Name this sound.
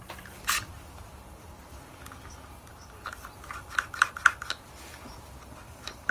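bar clamp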